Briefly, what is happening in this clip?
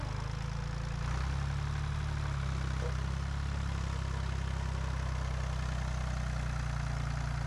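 A farm tractor's engine running steadily under load as it tows a car on a chain.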